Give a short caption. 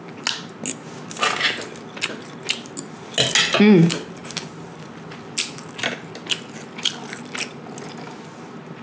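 Close-miked chewing of crisp raw cucumber, with wet mouth clicks and crunches scattered through.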